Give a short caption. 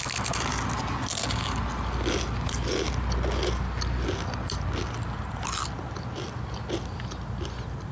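Someone crunching and chewing Doritos tortilla chips close to the microphone: irregular crisp crunches.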